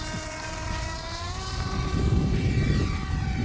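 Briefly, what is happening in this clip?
Electric motor and propeller of a large foam RC plane (HobbyKing EPP-FPV) running with a steady whine.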